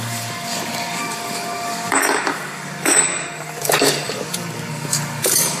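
Four sharp metal knocks about a second apart, each ringing briefly: steel suspension bolts and parts clanking as the bolts are worked out of a Ford Escape's front strut.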